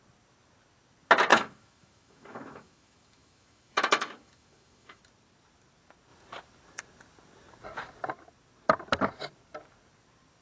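Hand tools and small metal carburetor parts clinking and clattering during disassembly of a push-mower carburetor. There are two louder clatters, about a second in and about three and a half seconds in, then scattered light ticks and a few more knocks near the end.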